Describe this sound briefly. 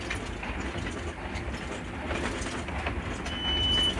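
Diesel engine of a moving ZCU-20 diesel-electric locomotive running steadily with a low rumble, heard from inside the cab, with a few knocks from the running gear on the track.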